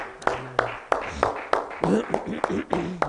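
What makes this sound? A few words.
hand clapping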